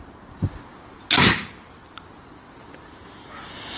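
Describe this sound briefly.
Crossbow shot with a homemade full-size broadhead bolt.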